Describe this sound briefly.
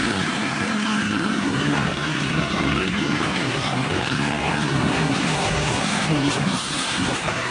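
Several motocross bikes racing, their engines overlapping and revving up and down as they accelerate and shift through the corners.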